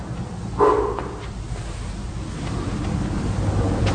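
A man's short voiced exhale about a second in, from the effort of a lunge-and-kick exercise. It sits over a steady low room rumble.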